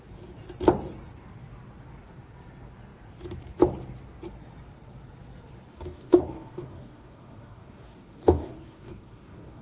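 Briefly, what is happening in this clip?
Chinese cleaver slicing through a skin-on fish fillet and striking a plastic cutting board.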